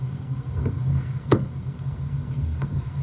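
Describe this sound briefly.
Tarot cards and a card deck being set down on a wooden table: about six light, sharp taps and clicks at irregular intervals, over a faint steady low hum.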